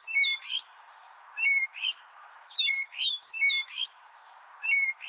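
Common starling calling: groups of quick, high chirps and whistled notes that sweep up and down, with short pauses between groups, over a steady background hiss.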